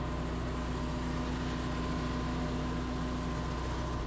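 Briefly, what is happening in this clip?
Pressure washer running with a rotary flat surface cleaner spraying water across stone paving.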